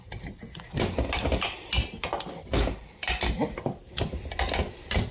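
Irregular metallic clicks and taps from a hex driver turning the bolts that pull a Husqvarna 266 chainsaw's tight crankcase halves together over the crank bearing.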